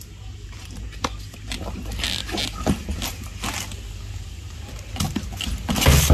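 Hands handling a tote bag and its zipper opening: scattered light clicks, taps and rustles, then a louder burst of rustling and bumping about five and a half seconds in.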